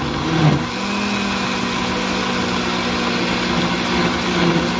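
Countertop blender motor running, blending a thick frozen-fruit smoothie. Its hum steps up in pitch a little under a second in, then runs steady.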